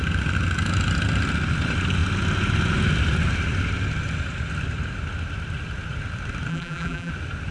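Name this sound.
motorcycle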